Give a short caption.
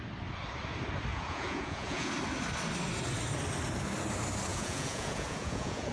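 Twin-engine jet airliner flying low overhead on landing approach.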